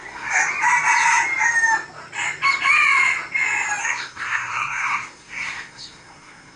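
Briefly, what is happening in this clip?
Chickens calling, with rooster crowing and clucking, in three bouts.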